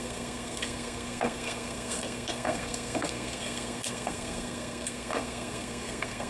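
Light irregular clicks and taps, about a dozen over four seconds, the sharpest about 1.2 s in, as an RF probe is moved around and knocks against parts inside an opened metal-cased mic tester. A faint steady hum runs underneath.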